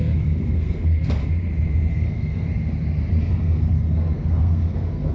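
Shinkansen bullet train running, heard from the vestibule between cars: a steady, loud low rumble with a faint steady high whine over it, and a single click about a second in.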